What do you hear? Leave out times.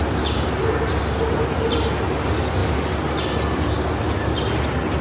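Birds chirping in the background, many short high chirps over and over, over a steady low background noise.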